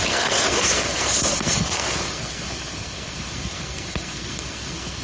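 Soft rustling as a paperback picture book and a jacket sleeve are handled and the book is held up open, then a low quiet background with a single sharp click about three and a half seconds in.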